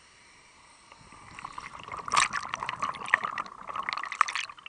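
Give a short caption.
Scuba diver's exhaled bubbles from the regulator, heard underwater.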